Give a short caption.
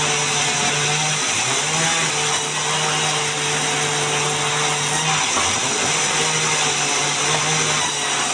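Large sawmill band saw ripping mahogany boards, with a steady hiss of the blade cutting through the wood over a low motor hum. The hum dips briefly in pitch and recovers several times as the wood is pushed through.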